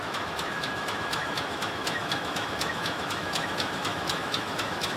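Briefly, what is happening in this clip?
Ship's two-stroke main diesel engine running, heard in the engine room as a steady mechanical din with a fast, even clicking and a steady high whine.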